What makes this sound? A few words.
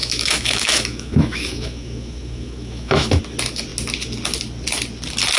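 packaging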